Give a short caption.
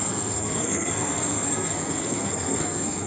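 Railway-station noise.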